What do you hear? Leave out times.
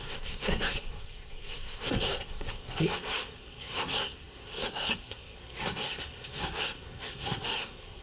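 Cleaver cutting pork belly into small chunks on a thick wooden chopping block.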